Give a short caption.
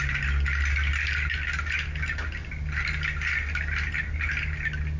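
Hand-held bundle rattle of dried pods shaken continuously.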